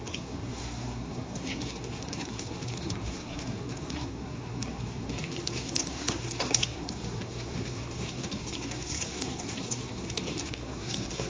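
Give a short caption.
Otter chewing crunchy snack biscuits, with scattered short crunches and clicks over a steady low hum.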